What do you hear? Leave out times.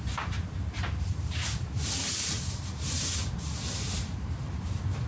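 A line being drawn on paper along a straightedge: a few short hissing, rubbing strokes.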